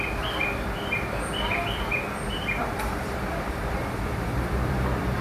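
A string of short, high bird chirps alternating between two pitches, about a dozen over the first three seconds, over a steady hum. A low rumble builds near the end.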